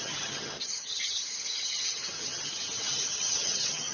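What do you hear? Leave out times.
KTM Komuter electric multiple unit running through the station.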